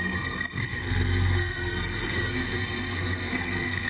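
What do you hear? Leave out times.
Suzuki DL650 V-Strom's V-twin engine and Akrapovic exhaust running under way, muffled by the camera's waterproof housing.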